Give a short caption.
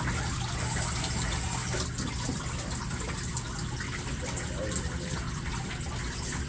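Water trickling and dripping through a vertical hydroponic grow tower as it recirculates, with a steady low hum under it.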